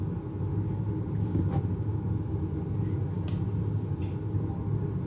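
Steady low room hum, with three faint light clicks about one and a half, three and four seconds in.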